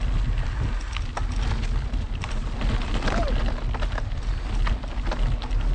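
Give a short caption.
Wind buffeting the microphone of a moving camera: a steady low rumble, with scattered clicks and rattles.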